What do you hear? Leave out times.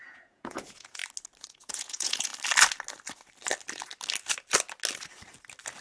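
Wrappers of 2015 Panini Playbook football card packs being torn open and crinkled by hand.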